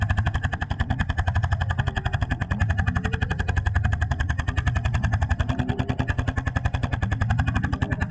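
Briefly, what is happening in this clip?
Underwater jackhammer hammering rapidly and evenly against concrete, heard through the water.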